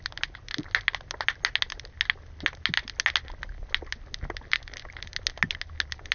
Sarasota Bay, Longboat Key, Florida, USA - Sarasota Bay Snapping Shrimp & Toadfish
Hydrophone recording in Sarasota Bay. A very helpful professor of marine biology/acoustic ecology at New College of Florida identified the pervasive snaps as coming from snapping shrimp and the repeated sounds at 1 sec, 41 secs, 56 secs, 1:11 and 1:17 as being produced by male toadfish to attract females for spawning and to defend their territory.
22 March 2021, ~08:00